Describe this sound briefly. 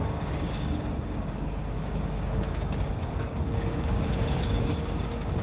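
Kanachu route bus driving along, heard from inside the cabin: a steady engine and road rumble with faint rattles.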